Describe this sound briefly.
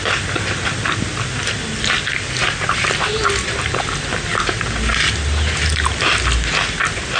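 Close-up chewing and lip-smacking of a person eating rice with dal and vegetable curry.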